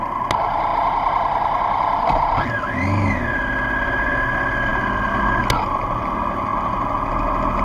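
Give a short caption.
Triumph Street Triple's three-cylinder engine running while the bike rides slowly, heard through an onboard camera, under a steady rushing noise and a few sharp clicks.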